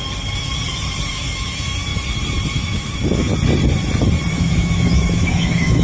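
Low engine rumble from a motor vehicle. It swells briefly a little past three seconds in, then settles into a steady hum.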